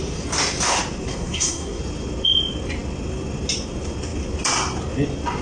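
A few scattered clinks and clatters of a ladle and spoons against an aluminium pot and dishes, one of them a brief ringing clink about two seconds in, over a steady low room hum.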